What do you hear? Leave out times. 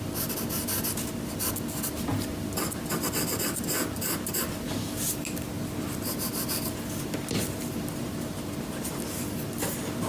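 Pencil lead scratching faintly across graph paper as sketch lines are drawn in short, intermittent strokes, with a couple of light ticks along the way.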